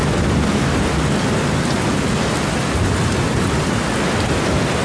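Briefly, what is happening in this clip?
Strong gusty wind of an approaching rain storm buffeting the microphone.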